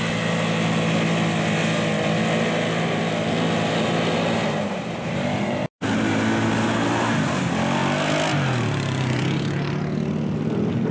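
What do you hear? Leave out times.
ATV and side-by-side engines running through a mud bog.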